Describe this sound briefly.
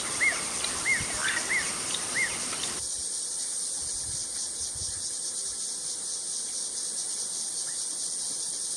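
Steady high-pitched chorus of insects in the bush, with birds calling over it.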